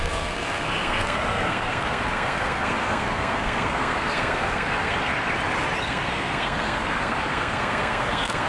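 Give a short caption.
Steady rushing of a waterfall.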